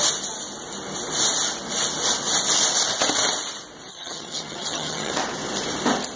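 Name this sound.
foil balloon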